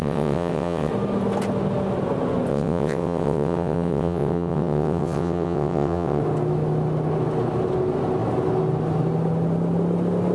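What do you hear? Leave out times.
Mk2 Ford Focus ST's turbocharged five-cylinder engine heard from inside the cabin, driven hard on track. Its pitch climbs under acceleration and drops back abruptly a few times, at gear changes or lifts.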